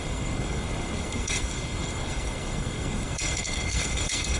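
Steel swords and plate armour clashing in armoured combat: one faint metallic clink about one and a half seconds in, then a quick run of sharp clinks and clanks over the last second and a half.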